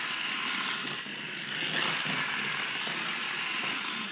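Battery-operated toy car's small electric motor whirring steadily as it runs along a snap-together plastic track, briefly quieter about a second in.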